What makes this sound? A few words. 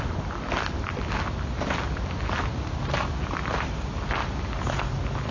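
footsteps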